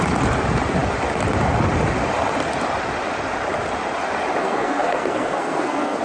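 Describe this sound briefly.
1/8-scale ride-on miniature train running along the track: a steady noisy rumble, with wind buffeting the microphone and a few faint clicks.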